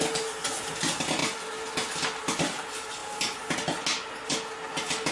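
Popcorn kernels popping in the oiled kettles of two small electric popcorn machines: many sharp, irregular pops, several a second, over a steady hum that stops about four and a half seconds in.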